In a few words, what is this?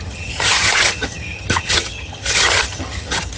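coconut husking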